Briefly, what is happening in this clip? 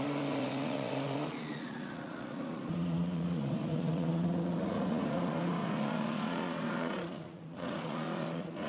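Diesel pickup truck engines running hard under load while pulling a weight-transfer sled: a steady, loud engine drone whose pitch sags and recovers now and then.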